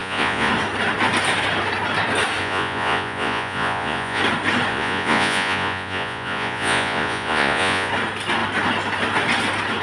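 25 kW induction forging machine running under load, a steady loud mechanical noise with a constant low hum underneath.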